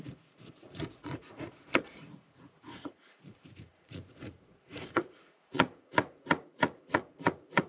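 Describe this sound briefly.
Kitchen knife chopping pineapple on a wooden cutting board.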